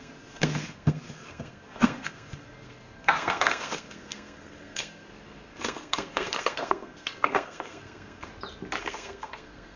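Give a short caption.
Kitchen bowls and utensils being handled.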